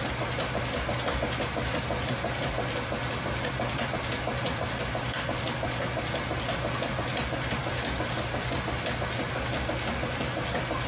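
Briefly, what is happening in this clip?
Kenmore Ultra Fabric Care top-load washing machine running, with a steady motor hum under a fast, even pulsing and scattered light clicks.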